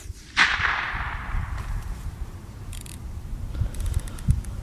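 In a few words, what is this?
rifle shot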